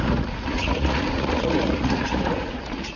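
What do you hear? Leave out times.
Mountain bike riding down a rocky dirt trail: tyres crunching over loose rock, with many quick knocks and rattles from the bike, under low wind rumble on the microphone.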